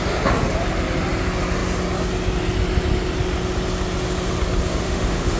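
An engine running steadily at one constant speed, a steady hum over a low rumble.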